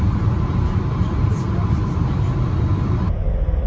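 Railway station platform ambience: a steady low rumble with a haze of noise and faint passenger voices. The background shifts abruptly a little past three seconds in.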